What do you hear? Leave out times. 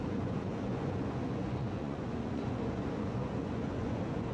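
Steady rushing noise of wind on the microphone, over the low rumble of a Tokyu デヤ inspection electric train approaching along the tracks.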